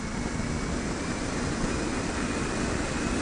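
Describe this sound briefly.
Wind rushing over a camera riding on an E-flite Pitts electric model biplane in flight, with the motor and propeller whining steadily underneath.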